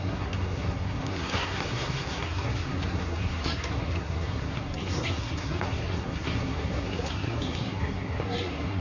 Mermaid Avenue, sound of birds.
Zoom H4n
NY, USA, 8 November 2016, ~16:00